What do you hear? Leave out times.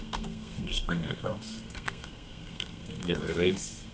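Computer keyboard keys being pressed in scattered, irregular single clicks as drawing values and commands are typed in.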